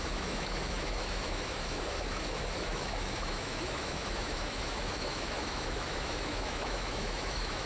田份橋, 埔里鎮桃米里, Taiwan - the Bridge
Bridge, Sound of water, Insects sounds